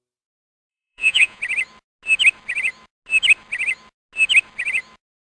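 Canary chirping: the same short phrase, a sharp high chirp followed by a quick pair of notes, repeated four times about a second apart, starting just over half a second in.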